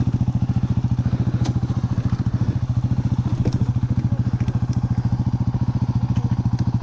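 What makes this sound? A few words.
motorcycle engine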